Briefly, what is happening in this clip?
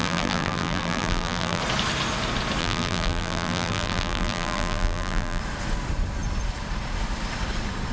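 Caterpillar D8K crawler dozers' big diesel engines working under load with a heavy, continuous rumble.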